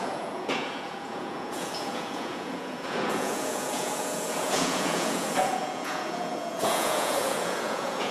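Car assembly-line machinery running: a steady mechanical din that changes abruptly several times, with a faint falling squeal about five and a half seconds in.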